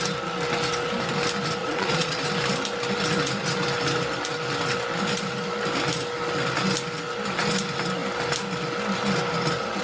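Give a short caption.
Homemade envelope-gluing machine running: a fast, continuous mechanical clatter of its rollers, chain drive and linkages, with a steady high whine underneath.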